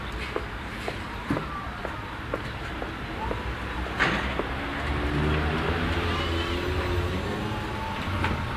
abladen von beladenen paletten mit elektrischem hubwagen und gabelstabler von einem lkw, mittags
soundmap nrw:
social ambiences, topographic fieldrecordings